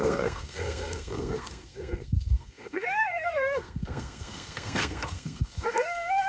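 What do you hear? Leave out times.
Spotted hyena calling at African wild dogs over a carcass it is trying to steal.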